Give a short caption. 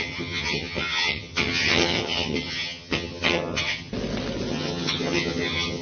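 A metal spatula scrapes and clanks rapidly and irregularly against a large metal wok as fried rice and vegetables are stir-fried. The frying food sizzles throughout.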